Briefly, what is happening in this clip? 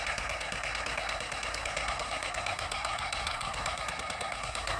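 County 954 four-wheel-drive tractor's diesel engine running as it drives across grass, a fast, steady chugging. Its note rises and falls a few times in the latter part as the revs change.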